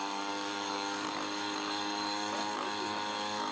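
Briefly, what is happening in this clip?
Model airplane engine running at full volume on the ground.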